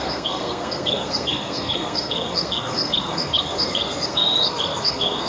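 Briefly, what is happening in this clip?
Varied tit singing.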